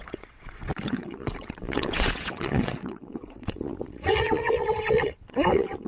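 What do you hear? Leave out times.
Underwater rush and bubbling of seawater against the camera just after plunging in, in uneven surges.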